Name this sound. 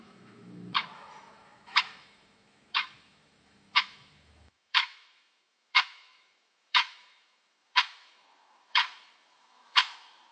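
clock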